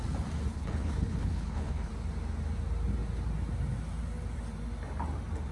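Diesel engine of heavy earthmoving machinery running steadily with a low rumble and a faint steady whine, and a short knock right at the end.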